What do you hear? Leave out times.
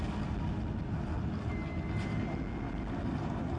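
A loud, steady, low rumbling drone fills the arena over the PA.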